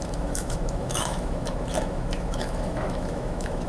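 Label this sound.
chewing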